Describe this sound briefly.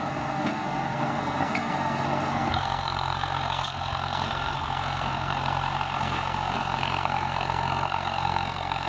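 Kubota M9540 tractor's diesel engine running steadily under load while pulling a disc plough through dry soil.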